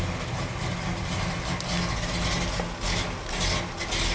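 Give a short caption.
Ford F100 pickup's engine running at idle after a cold start, having sat for about two months.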